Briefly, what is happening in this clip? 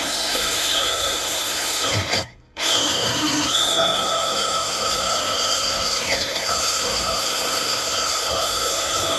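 Milwaukee M18 dual-battery electric chainsaw running at full power with an Oregon LGX .325 full-chisel chain, cutting hardwood.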